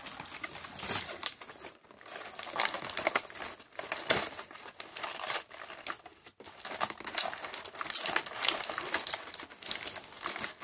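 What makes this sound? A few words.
cardboard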